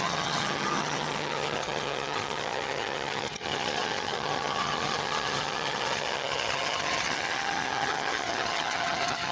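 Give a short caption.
Golf cart's small engine running while it tows a logging-chain drag.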